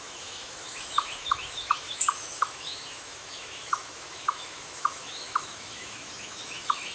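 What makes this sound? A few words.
chipmunk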